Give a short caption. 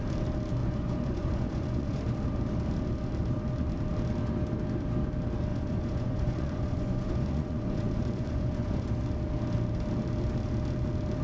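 SeaBus passenger ferry's engines running, heard aboard.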